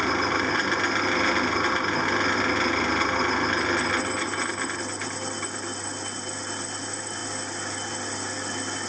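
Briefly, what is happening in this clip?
Small metal lathe running, turning a flywheel's rim with a light 5-thou skim cut to clean off etched lines.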